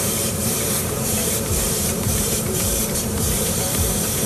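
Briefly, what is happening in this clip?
Gravity-feed airbrush spraying white surfacer primer and gloss black paint onto small plastic model parts: a hiss of air and atomised paint that comes and goes in short pulses as the trigger is worked, over a steady low hum.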